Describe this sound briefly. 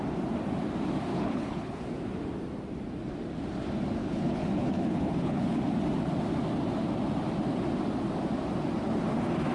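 Ocean surf breaking and washing up the beach in rising and falling swells, with wind buffeting the microphone.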